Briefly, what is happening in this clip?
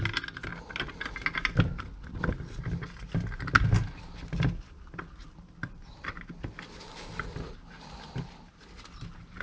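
Small metal clicks, clinks and scrapes of drum brake parts (springs, clips and the adjuster) being handled and fitted onto the shoes on a VW Beetle's rear brake backing plate.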